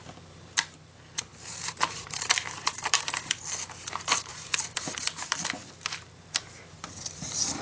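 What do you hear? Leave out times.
Plastic of a LEGO polybag crinkling and crackling as it is handled, opened and emptied, in runs of short irregular crackles with brief pauses.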